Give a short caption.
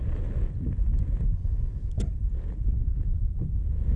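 Wind buffeting the microphone: a steady low rumble, with a few sharp clicks.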